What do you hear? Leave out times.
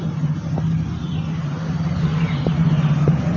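Outdoor ambience: a steady low hum with scattered short bird chirps.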